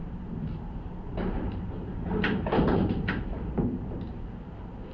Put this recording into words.
windy day, little aeroport: contact microphones and geophone placed on metallic hangar